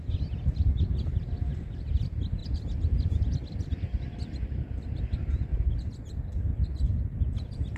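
Low wind rumble on the microphone, with many short bird chirps throughout.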